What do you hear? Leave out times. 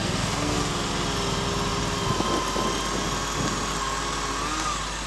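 A small engine running with a steady low buzz, its pitch rising and falling.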